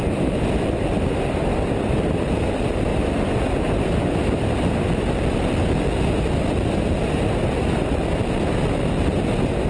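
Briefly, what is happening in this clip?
Ferrari F12berlinetta's V12 driven at speed, heard from a camera mounted on the outside of the car, so a steady loud rush of wind and road noise covers most of the engine.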